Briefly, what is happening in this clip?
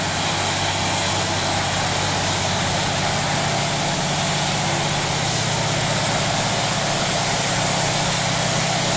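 Borewell drilling rig and its air-compressor truck running continuously, a steady diesel engine drone under the rushing noise of air and water blowing cuttings out of the bore.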